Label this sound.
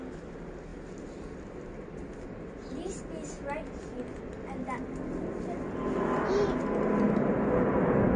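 engine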